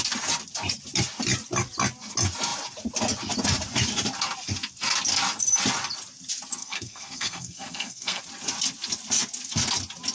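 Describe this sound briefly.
Several cats eating together from a metal bowl: a dense, irregular run of short wet chewing and smacking clicks.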